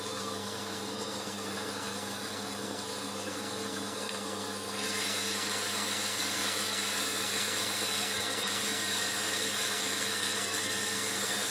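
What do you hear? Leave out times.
Small metal lathe running steadily with a constant motor-and-gear hum while boring out a stainless steel cup.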